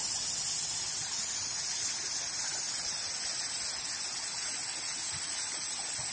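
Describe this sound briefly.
Water of a small stream cascade rushing over a low rock ledge, a steady rush that grows a little louder.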